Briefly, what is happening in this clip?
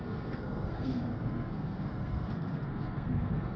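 Steady rumble of an electric commuter train's wheels and running gear, heard from just behind the driver's cab as the train slows into a station.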